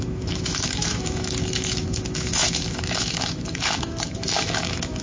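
Foil booster-pack wrapper crinkling and tearing as it is handled and opened, in irregular crackling bursts, the loudest about two and a half, four and four and a half seconds in.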